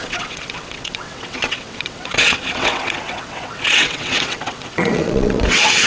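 Handling rustle and scuffs from the camera being picked up and moved, with light crackles and three short bursts of rustling noise, the loudest near the end.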